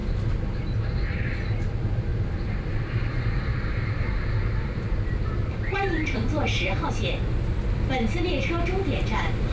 Huangpu District, Shanghai - Line 10 (Shanghai Metro)
from East Nanjin Road Station to Laoximen Station, Binaural recordings, Zoom H6+ Soundman OKM II